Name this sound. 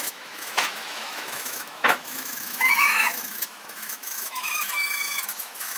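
stick rubbing wood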